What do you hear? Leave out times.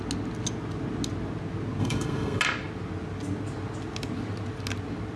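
A few sharp plastic clicks and taps as the battery cover is handled and an AAA battery is fitted into a mini RC toy car.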